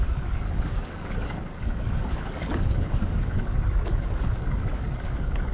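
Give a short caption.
Steady low rumble aboard a fishing boat at sea, with a few sharp knocks here and there.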